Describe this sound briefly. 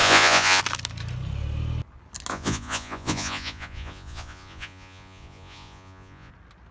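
A car tyre rolling slowly over and crushing objects on asphalt, in separate cut shots. First, clear plastic plates crackle and shatter in a dense burst.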